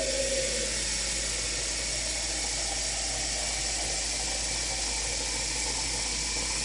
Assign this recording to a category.
Sound effects > Natural elements and explosions